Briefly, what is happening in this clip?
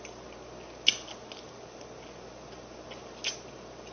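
Eating sounds from a fried chicken drumstick: a few sparse, sharp wet mouth clicks and lip smacks as meat is sucked and chewed off the bone, with a brief hummed sound a little before the last click.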